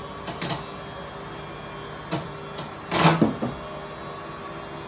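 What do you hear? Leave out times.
A cat's claws scrabbling and clicking on a wooden mantelpiece: a burst of scuffling as it leaps up and grabs the shelf, scattered scratches and ticks while it hangs there.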